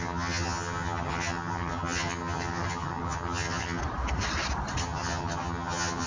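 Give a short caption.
Golden retriever rolling and wriggling on its back in icy, crusted snow.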